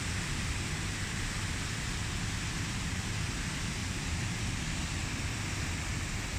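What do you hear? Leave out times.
Waterfall and cascading river water rushing: a steady, unbroken noise.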